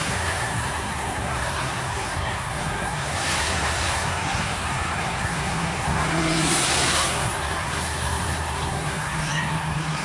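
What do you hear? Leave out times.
Radio-controlled model airplane flying some way off.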